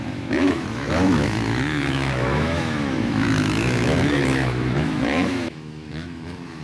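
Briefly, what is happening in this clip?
Motocross dirt bike engines revving hard on a track, their pitch rising and falling repeatedly as the throttle is worked over jumps.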